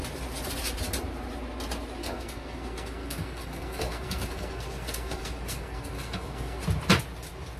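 Steady low background rumble with scattered light clicks, and a sharper knock about six and a half seconds in as a wooden wardrobe door is pushed shut.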